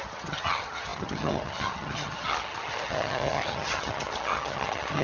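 Belgian Tervuren shepherds playing tug-of-war over a rope toy: quick scuffling paws on dry, needle-strewn forest ground, with short dog sounds. Near the end a low rumble of wind on the microphone comes in.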